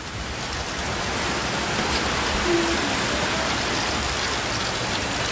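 Rain pouring down steadily: an even, dense hiss of falling rain.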